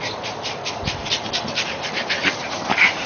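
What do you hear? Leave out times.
Dogs at play.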